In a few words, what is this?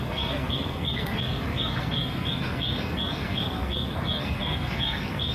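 chirping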